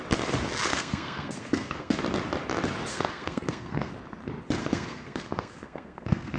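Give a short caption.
Many fireworks and firecrackers going off together, a dense, unbroken barrage of overlapping bangs and crackles.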